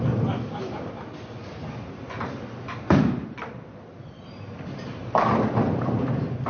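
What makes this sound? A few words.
bowling pins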